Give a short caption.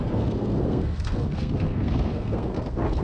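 Strong wind buffeting the microphone over surf washing and splashing around the shoreline rocks, loud throughout.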